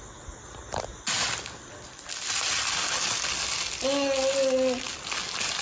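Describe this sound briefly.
Clear plastic wrapping crinkling and crackling as a wrapped toy is grabbed and handled.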